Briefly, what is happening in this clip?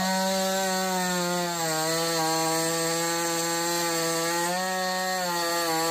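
Two-stroke chainsaw cutting a felled coconut palm trunk. Its engine note runs steady at high revs.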